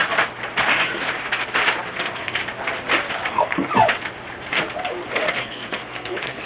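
Newfoundland puppies nursing and jostling, giving small squeaks and whines, with one rising whine about three and a half seconds in, over scuffling and rustling.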